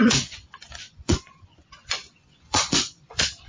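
Sharp knocks, about six irregular strikes over four seconds. A brief voice-like sound comes at the very start.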